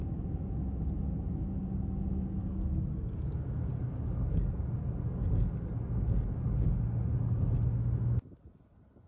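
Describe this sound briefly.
Cabin noise of a car driving on a highway: a loud, steady rumble of tyres and engine.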